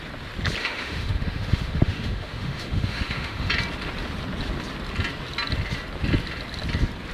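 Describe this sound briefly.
Wind buffeting the microphone of a moving outdoor camera.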